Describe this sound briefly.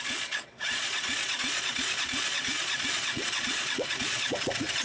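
CNG auto rickshaw engine with a freshly fitted head gasket being cranked in quickening pulses.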